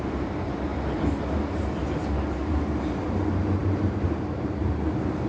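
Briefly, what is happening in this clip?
Interior of an MTR M-Train subway car running through a tunnel: a steady rumble of wheels and running gear, with a low hum beneath.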